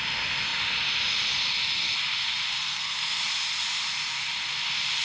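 Eurofighter Typhoon's twin EJ200 turbofan engines running at taxi power: a loud, steady jet hiss with a high whine on top.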